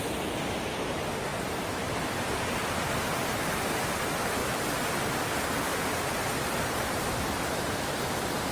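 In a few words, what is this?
waterfall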